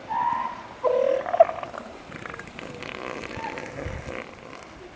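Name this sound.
elephant seal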